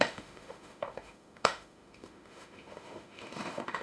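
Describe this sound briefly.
Close-up eating sounds: chewing and mouth noises with scattered short clicks and crinkles, a plastic spoon scraping a foil takeout tray.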